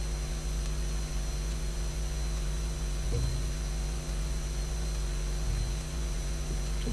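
Steady electrical mains hum with a thin high whine on an open microphone feed. Two faint bumps break in, one about halfway through and one a couple of seconds later.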